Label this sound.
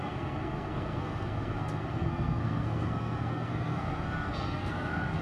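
diesel engine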